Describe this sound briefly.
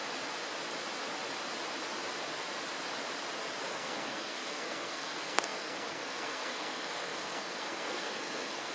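Shallow mountain stream rushing steadily over a pebbly bed and a small riffle.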